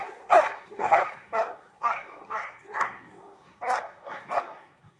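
A dog barking repeatedly in play, about two barks a second, stopping about four and a half seconds in.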